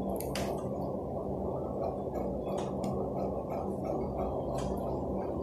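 A steady low hum with a few brief, faint scratches of a fountain pen's metal nib on paper, scattered irregularly.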